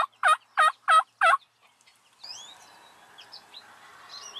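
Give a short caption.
Hen turkey yelps made on a turkey mouth call (diaphragm call): two loud series of about nine evenly spaced notes.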